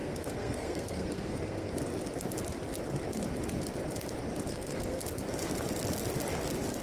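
Small campfire crackling, with faint scattered pops and a louder snap near the end, over the steady low rush of a river.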